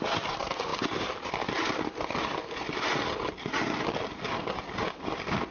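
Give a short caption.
Dense, continuous crunching and crackling of frozen ice being bitten and chewed close to the microphone: shaved ice and soft, airy foam ice, two eaters' chewing layered together.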